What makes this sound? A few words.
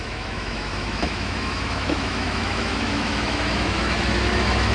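train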